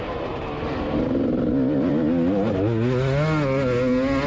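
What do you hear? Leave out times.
Two-stroke motocross bike engine, heard onboard, revving up and down over and over as the throttle is opened and shut through the gears. Its pitch climbs sharply a few times, and it goes quieter for moments when the throttle is rolled off.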